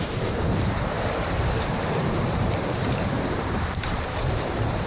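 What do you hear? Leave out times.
Rushing whitewater of a river rapid heard from an inflatable paddleboard running it, with water splashing close by and wind buffeting the microphone.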